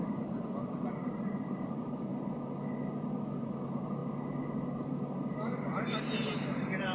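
Steady road and engine noise heard from inside a car driving through a road tunnel. A voice comes in about five and a half seconds in.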